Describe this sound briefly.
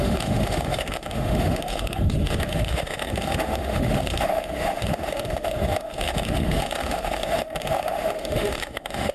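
Mountain bike riding down a bumpy dirt singletrack, heard from a camera on the bike or rider: steady wind buffeting and rattle, with many short knocks from bumps in the trail.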